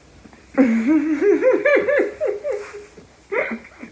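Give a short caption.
A woman laughing hard.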